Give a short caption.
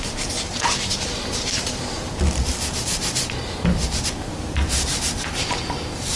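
Small foam paint roller rolling wet paint onto a wooden boat hull, the rolling stage of roll-and-tip painting. It makes a faint, repeated rubbing swish with each stroke, with a few light clicks and knocks along the way.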